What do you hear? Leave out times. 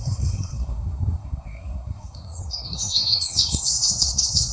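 Small songbirds singing.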